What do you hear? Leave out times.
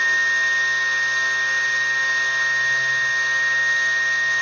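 Bench milling machine running steadily, its motor and spindle giving a constant whine.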